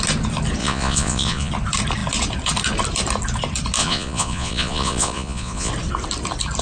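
Miniature dachshund eating kibble from a stainless steel bowl: irregular small clicks and crunches of chewing and of food knocking against the metal bowl.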